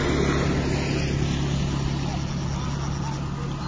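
Steady low drone of an engine running, with a thin high whine through the middle.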